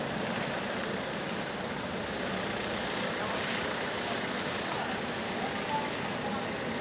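Dassault Falcon 7X's three Pratt & Whitney PW307A turbofans running at low power as the jet taxis slowly: a steady hiss with a thin, high, constant whine.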